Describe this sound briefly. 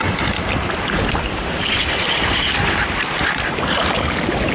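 Hooked trout splashing at the water's surface while it is played in, with several sharp splashes standing out. Wind noise on the microphone runs underneath.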